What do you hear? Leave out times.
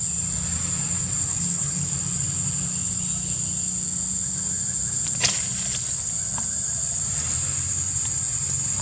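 Steady, high-pitched insect drone that runs on unbroken, over a low rumble.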